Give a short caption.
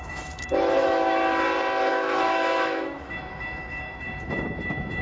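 BNSF diesel freight locomotive's air horn sounding the grade-crossing signal: two long blasts, a short one and a final long one.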